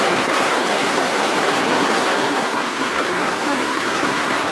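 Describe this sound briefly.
Small rocky creek running steadily, a continuous rush of water.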